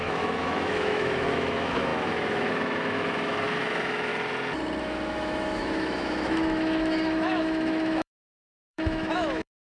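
John Deere 325G compact track loader's diesel engine running steadily, its note shifting about halfway through and again later. The sound cuts out abruptly twice near the end.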